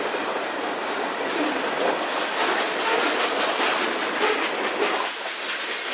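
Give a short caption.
Freight cars of a mixed freight train rolling past close by: steady rumble and rattle of steel wheels on the rails.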